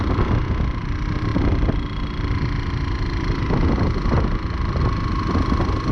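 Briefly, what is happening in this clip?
Single-cylinder 250 cc dual-sport motorcycle engine running at a steady cruise on a gravel road, heard from the rider's own bike with wind rumble on the microphone and scattered knocks from the gravel.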